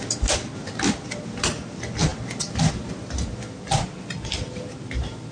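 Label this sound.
footsteps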